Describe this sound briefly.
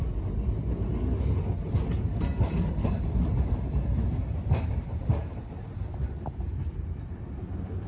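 Heritage electric trams running past on rails.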